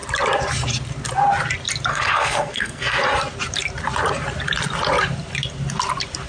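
Indigo dye liquid sloshing and dripping in a large clay vat as a gloved hand spreads and lifts a silk scarf through it, in irregular splashes. This is the dipping stage of indigo dyeing.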